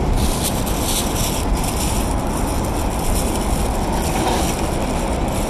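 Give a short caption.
Wind buffeting the microphone: a steady low rumble with a hiss that swells and fades.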